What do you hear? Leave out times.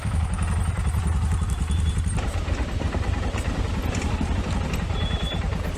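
Dual-sport motorcycle engine running at low revs with an even, rapid firing pulse as the bike rolls down a steep, rough dirt trail.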